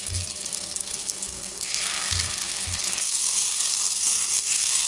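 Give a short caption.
Scallops searing in hot oil in a stainless steel skillet.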